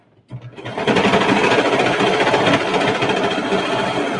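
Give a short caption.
Serger (overlocker) running in three runs.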